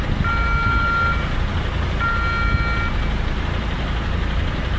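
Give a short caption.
Steady low rumble of idling heavy vehicle engines.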